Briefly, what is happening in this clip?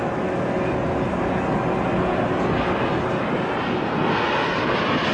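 Twin piston engines and propellers of an Aero Commander making a low pass: a steady engine drone.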